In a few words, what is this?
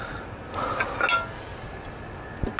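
knife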